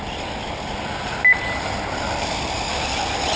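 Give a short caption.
Steady background noise of an outdoor race for electric 1/8-scale RC off-road buggies, broken by three short high beeps.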